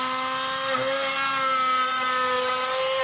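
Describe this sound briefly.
Electric wood router spinning at high speed, its bit cutting a molding profile into the edge of a wooden frame.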